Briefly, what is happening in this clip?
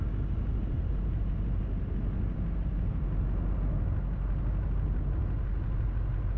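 Engine and tyre noise of a vehicle driving slowly on a paved road.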